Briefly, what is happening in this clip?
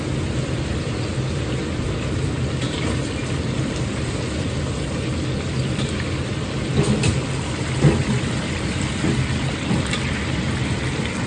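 Cubes of starch-coated firm tofu deep-frying in a wok of hot oil, the oil bubbling and crackling steadily over the steady roar of the gas wok burner.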